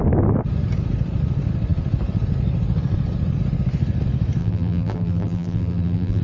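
Yamaha XMAX 300 scooter on the move: heavy wind noise on the microphone at first, changing abruptly under half a second in to a steady low engine and road rumble with a few faint clicks.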